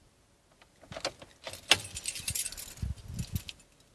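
A bunch of car keys jangling, with a quick run of clicks and light knocks, starting about a second in and lasting about two and a half seconds after a quiet first second.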